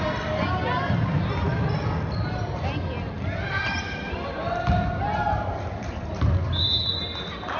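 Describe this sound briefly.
Basketball being dribbled on a hardwood gym floor, with voices of players and spectators calling out throughout.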